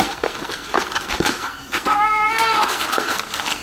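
Cardboard box and packaging being handled, with scattered sharp clicks and rustles, and one short high-pitched cry lasting under a second, about two seconds in.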